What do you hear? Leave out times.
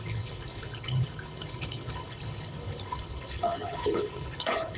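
Wooden spatula stirring chicken and yogurt gravy in a granite-coated cooking pot: irregular knocks and scrapes against the pot.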